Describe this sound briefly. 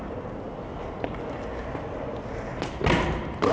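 Skateboard wheels rolling on concrete, clicking over joints and cracks.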